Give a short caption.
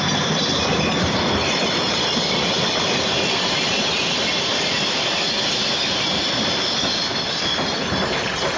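Glass recycling truck's rear bin-lift and sorting-tray mechanism moving under hydraulic power, with a steady high whine over the running truck engine.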